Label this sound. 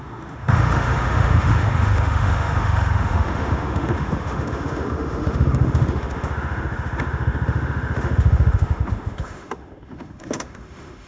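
motorbike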